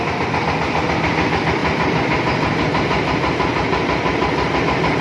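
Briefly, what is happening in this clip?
The diesel engine of a trailer-mounted mobile rice mill running steadily at constant speed, with a fast, even beat of firing strokes.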